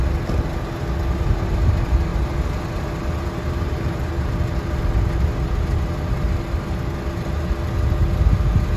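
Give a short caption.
Steady engine drone of a passing Great Lakes freighter, a constant hum over an uneven low rumble.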